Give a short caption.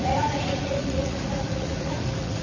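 Bread gulab jamun balls deep-frying in hot oil in a kadhai on medium flame: a steady sizzle of bubbling oil.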